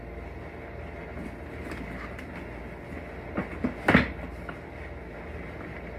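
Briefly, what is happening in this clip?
Shop vacuum running with a steady drone, with sharp clacks and knocks of hard broken chunks rattling against it.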